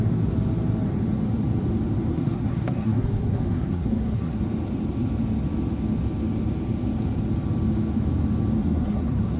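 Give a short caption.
Cabin noise of a Boeing 777-300ER on the ground with its GE90 engines at idle: a steady low drone with a faint steady whine above it, not building up.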